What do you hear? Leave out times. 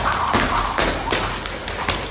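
Skipping rope turning and slapping a hard hall floor, with trainers landing lightly on side-to-side jumps.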